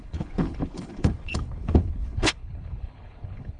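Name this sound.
knocking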